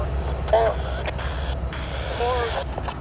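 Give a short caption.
CSX EMD diesel-electric locomotive idling while stopped, a steady low rumble with a faint steady hum above it.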